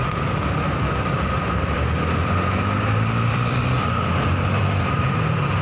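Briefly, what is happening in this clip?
Vehicle engines and road noise while riding close behind a Mercedes-Benz intercity coach, with a steady whine.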